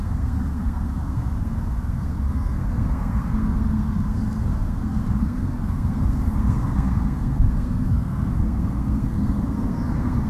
Aldingham, UK - Garden sounds
in my garden: traffic, birds, breeze blowing through the grasses and plants and distant planes. Recorded under a bright blue sky with a Tascam DR-05